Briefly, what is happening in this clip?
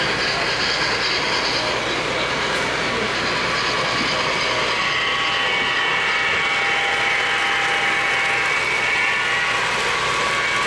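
O-gauge model trains running on three-rail FasTrack: a steady whirring and rattling of wheels and motors on the track.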